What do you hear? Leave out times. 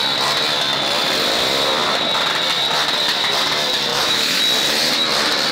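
Many motorcycles and scooters riding together in a procession, their engines blending into one loud, constant noise with a steady thin high tone over it.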